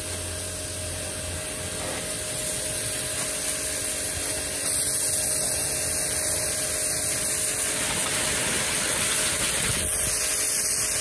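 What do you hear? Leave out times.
Yamasu mini pressure washer running with a steady hum while its water jet hisses against a motorcycle, the hiss swelling briefly a few times.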